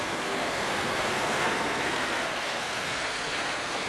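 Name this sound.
rushing noise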